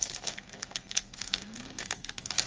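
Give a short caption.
Foil wrapper of a Panini Illusions trading-card pack crinkling in quick, irregular crackles as it is handled and torn open by hand.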